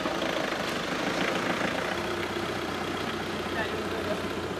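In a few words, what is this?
car engine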